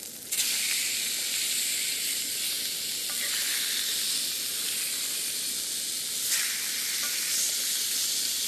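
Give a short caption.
Marinated meat frying in a hot pan on a portable butane camp stove: a steady, loud sizzle.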